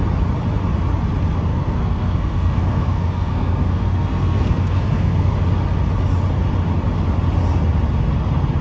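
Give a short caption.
Steady low rumble of a running motor vehicle, unchanging throughout.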